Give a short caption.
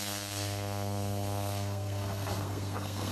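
Twin turboprop engines of an OV-10 Bronco running on the ground.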